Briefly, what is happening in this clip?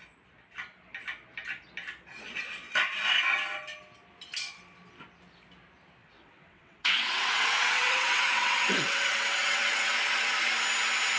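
Light clinks and knocks of galvanized-iron square tubing being handled and marked out.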